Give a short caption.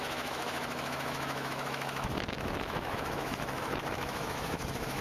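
Small two-bladed helicopter running loud and steady on the helipad just after touching down, its main rotor turning with an even beat.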